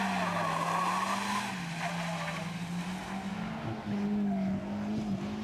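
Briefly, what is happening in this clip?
Skoda Octavia estate's engine revving up and down again and again as it is driven hard through the turns.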